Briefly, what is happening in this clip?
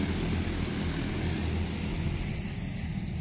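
A pack of racing karts passing at speed, their small engines buzzing together as one drone.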